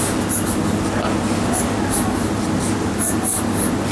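Pencil scratching on sketchbook paper in a series of short, faint strokes as small triangles are drawn.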